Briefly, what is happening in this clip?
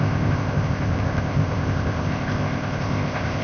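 Claas Dominator 98 SL combine harvester running steadily while harvesting wheat, its heavy diesel engine giving a constant low hum.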